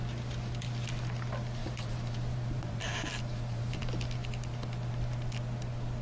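Small clicks and taps from handling a screwdriver bit, its plastic packet and a small screwdriver on a tabletop, with a brief crinkle of the plastic packet about two and a half seconds in.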